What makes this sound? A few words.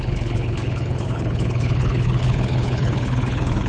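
engine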